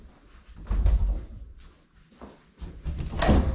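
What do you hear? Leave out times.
Three heavy, dull thumps with sharper knocks and clicks between them.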